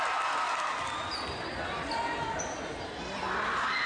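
A basketball crowd in a gym, many voices chattering and shouting at once. Several short, high squeaks come in the middle, typical of sneakers on a hardwood court.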